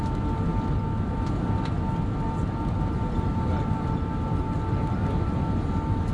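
Cabin noise of an Airbus A320 on final approach, heard from a window seat over the wing: a steady rumble of airflow and engines with a few high whining tones held over it.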